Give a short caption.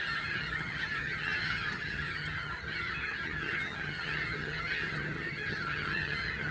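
A large flock of waterfowl honking without pause, many calls overlapping into a continuous chorus. A few sharp clicks stand out.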